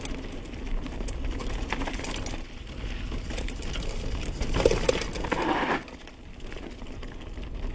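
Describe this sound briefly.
Mountain bike descending a dirt singletrail: continuous rattling and tyre noise over the rough ground.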